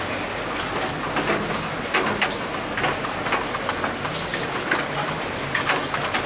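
Steady rain falling, with many irregular sharp drips tapping on surfaces.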